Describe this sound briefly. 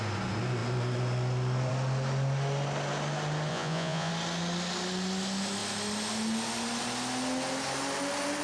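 Toyota Supra's turbocharged 2JZ-GTE straight-six on a chassis dyno, pulled at full throttle through the gears: the engine note climbs and drops sharply at three shifts, with a short hiss at two of them. A long final pull rises steadily.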